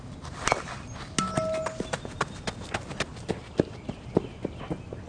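A run of short, sharp clicks or taps, irregular and a few a second, with a brief steady tone about a second in.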